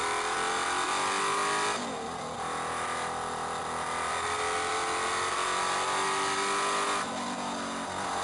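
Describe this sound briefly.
BMW R100 sidecar outfit's big-bore air-cooled flat-twin engine at racing revs, heard from on board. Its pitch climbs and falls with the throttle through the bends, broken by short dips at several gear changes.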